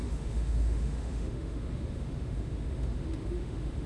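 Airliner cabin noise in flight: a steady low rumble of engines and airflow heard from inside the cabin.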